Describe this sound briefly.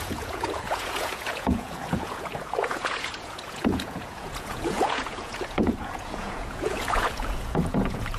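Canoe being paddled on calm water: paddle strokes splashing through the water.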